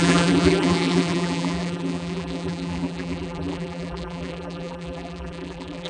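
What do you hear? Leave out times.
Street traffic: engines of passing cars and trucks running.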